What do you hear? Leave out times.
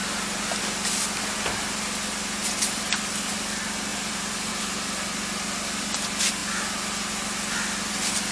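Food-preparation sounds in a food-truck kitchen: a steady low hum.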